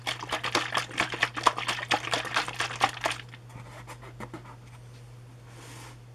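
A plastic drinking-yogurt bottle being handled, giving quick crinkling and clicking for about three and a half seconds, then only a few faint rubs and knocks over a low hum.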